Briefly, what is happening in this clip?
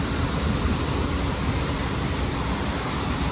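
Street traffic at an intersection: an MTA city bus and cars idling with a steady low rumble.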